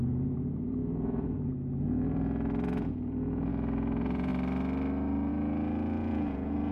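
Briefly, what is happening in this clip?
Whipple-supercharged 5.0 V8 of a 2022 Ford F-150 with catless headers and a straight-pipe exhaust pulling hard under full acceleration, heard from inside the cab.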